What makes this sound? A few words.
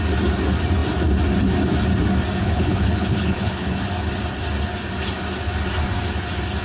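rumble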